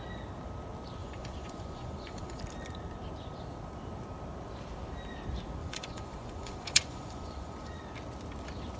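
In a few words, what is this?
outdoor ambience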